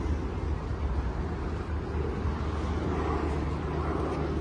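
Steady outdoor street noise: a constant low rumble under an even hiss, with no single event standing out.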